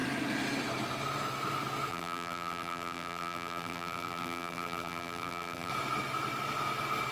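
An Oster 14-speed countertop blender running steadily as it blends a thick fruit smoothie: a motor hum with a steady whine above it that settles in about half a second in.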